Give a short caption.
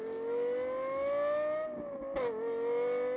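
Car engine accelerating, its pitch climbing steadily.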